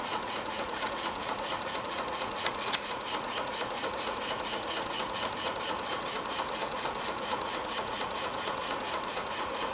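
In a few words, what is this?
power hammer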